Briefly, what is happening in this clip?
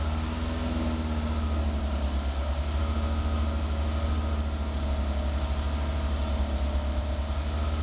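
Exhaust of a Toyota 2SZ-FE 1.3-litre four-cylinder engine idling steadily at the tailpipe.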